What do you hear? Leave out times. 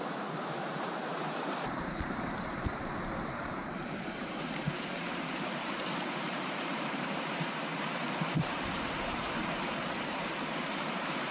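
Steady rush of flowing river water, with a few faint clicks.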